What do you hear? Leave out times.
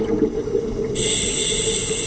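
A scuba diver breathing through a regulator underwater: about four slow breaths, each a high hiss alternating with a low rumble of exhaled bubbles, over a steady hum.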